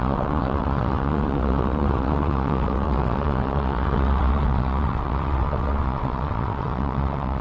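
Steady wind rumble on the microphone over choppy water, with a few brief handling knocks on the camera right at the start.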